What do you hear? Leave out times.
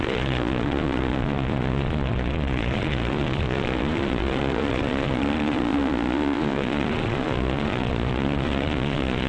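Motocross bike engine heard from an on-board microphone, its pitch rising and falling over and over as the rider opens and closes the throttle and shifts through corners and straights, with rushing wind. The recording is overloaded and distorted throughout.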